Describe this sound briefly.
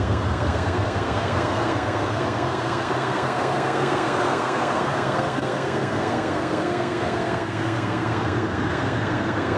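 A field of dirt late model race cars with V8 engines racing on a dirt oval, their engines blending into one loud, steady drone.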